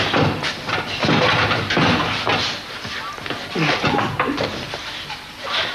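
Boys' voices laughing, shouting and crying out in a rough scuffle, with short irregular yells and bleating-like cries rather than clear words.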